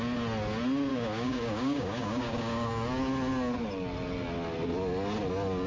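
Race ATV engine running hard, its pitch rising and falling again and again as the throttle is worked on and off over rough dirt track.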